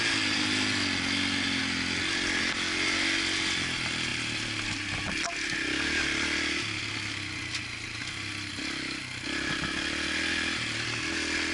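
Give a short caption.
Yamaha TT-R125 dirt bike's small four-stroke single-cylinder engine revving up and down in pitch several times while riding a rough trail, with a few sharp knocks and rattles from the bike over the ground.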